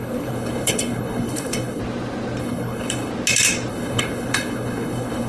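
Scattered light clicks and ticks of small metal hardware being handled as a clamp is fitted onto a rear brake line, the loudest pair of clicks a little past halfway, over a steady low hum.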